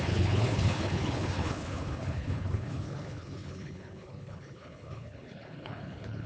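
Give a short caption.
Motor vehicles passing close by.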